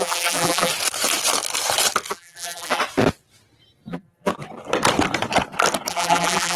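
Plastic shrink wrap crinkling and tearing as a sealed box of trading cards is opened. It comes in two spells, with a single knock and a short lull between them.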